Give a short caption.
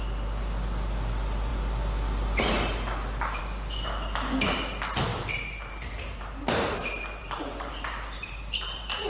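Table tennis ball struck back and forth by rackets and bouncing on the table in two rallies, a quick run of sharp clicking pings each time, with scattered single bounces between points. A steady low hum runs underneath.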